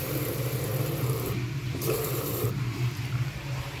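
Water from a commercial sink tap running into a ceramic basin and over the drain, in two spells with a short break, stopping a little under three seconds in. A steady low hum runs underneath.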